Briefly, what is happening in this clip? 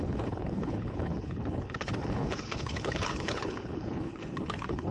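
Wind buffeting the action camera's microphone while a mountain bike rolls over a dry dirt singletrack, with tyre crunch and scattered clicks and rattles from the bike over bumps.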